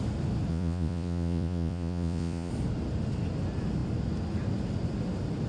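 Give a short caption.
Steady low rumble of an Airbus A380's engines and rushing airflow, heard inside the passenger cabin on the landing approach.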